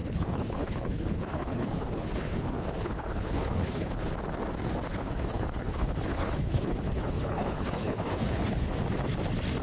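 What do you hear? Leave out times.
Fairey Swordfish biplane's Bristol Pegasus nine-cylinder radial engine running as it flies past, largely buried under heavy wind noise on the microphone.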